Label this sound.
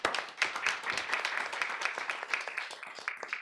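applause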